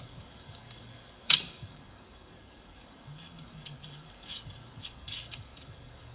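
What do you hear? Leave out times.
Scattered clicks and knocks of strimmer parts being handled and fitted together during assembly.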